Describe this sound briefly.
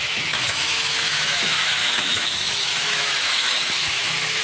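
Carpentry work on wooden panelling: a steady mechanical hiss with a few sharp clicks and knocks scattered through it as a handheld tool is worked against the wooden frame.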